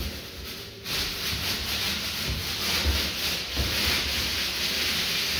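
Paint roller on an extension pole rolling wet paint across a wall: a steady rubbing hiss that comes in repeated strokes, starting about half a second in. Low thumps sound underneath, with a louder knock near the end.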